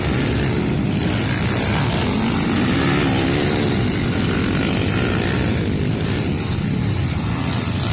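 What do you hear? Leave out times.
Dirt bike engines revving on a motocross track. They are loud and continuous, with the pitch rising and falling as the throttle opens and closes.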